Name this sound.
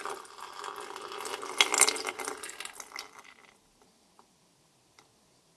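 pouring liquid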